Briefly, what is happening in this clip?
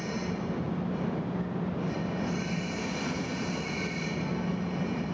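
EF64 electric locomotive and its sleeper train creeping into a terminus platform and braking to a stop.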